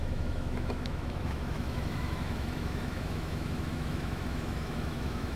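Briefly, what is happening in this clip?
Hyundai Veloster 1.6 GDI engine idling steadily with a low, even hum.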